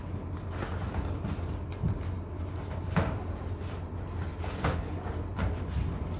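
Yorkie puppies moving about in a wire dog crate lined with newspaper: light rustling of paper and a handful of short clicks and knocks, the sharpest about three seconds in.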